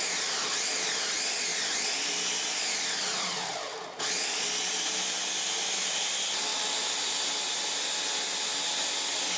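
Ninja Mega Kitchen System 1500-watt (2 hp) blender running on a jar of ice, frozen cucumbers and chopped vegetables, its motor pitch rising and falling as the blades catch the frozen chunks. It drops off briefly about three and a half seconds in, then comes back to full speed.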